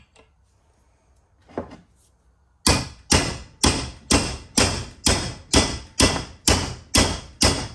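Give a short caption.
Small hammer striking a steel punch to drive a seized steel shaft out of an ATV A-arm bushing. Irregular knocks and scraping come first.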